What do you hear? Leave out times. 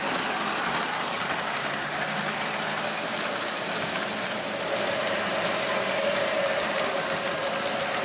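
O-gauge model trains running on three-rail track: a steady mechanical whirring and rattling of the electric motors and wheels.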